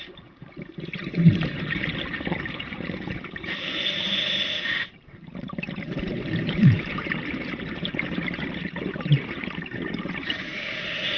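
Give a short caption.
Scuba diver breathing through a regulator underwater.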